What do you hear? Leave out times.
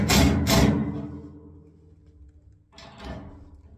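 Hand tool tightening the bolts on a steel wheelbarrow's frame and pan: a few scattered knocks.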